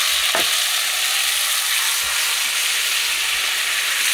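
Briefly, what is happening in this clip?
Pumpkin pieces cooking in hot oil and spice paste in an iron wok over a wood fire.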